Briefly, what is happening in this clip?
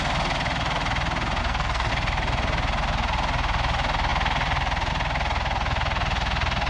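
Bell Boeing MV-22 Osprey tiltrotor on the ground with its nacelles tilted up, its two Rolls-Royce T406 turboshaft engines and three-bladed proprotors running steadily. Loud, even turbine noise with a fast low beat from the rotor blades underneath.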